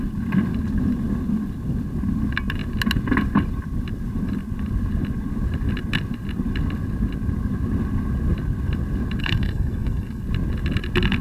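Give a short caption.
A ride on a bicycle heard through a camera mounted on the bike: a steady low rumble of tyres on pavement and frame vibration, with occasional sharp clicks and rattles as the bike goes over bumps.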